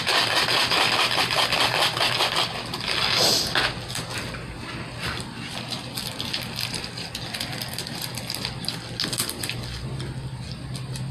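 Small plastic beads sprinkled by hand into a disposable plastic bowl of clear slime, a rapid run of clicks for about three seconds. Then the slime is kneaded by hand in the bowl: quieter, with scattered soft clicks.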